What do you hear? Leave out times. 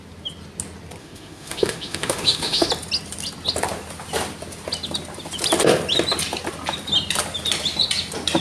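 Baby chicks peeping in short high chirps, with many light clicks and taps as they scratch and peck on cardboard.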